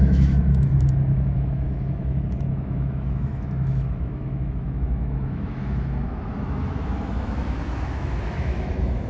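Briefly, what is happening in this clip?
The tail of a Sentry 16V1T-B rotating tornado siren.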